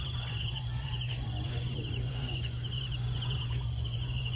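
Insects trilling in a fast, steady pulse at one high pitch, over a low steady hum.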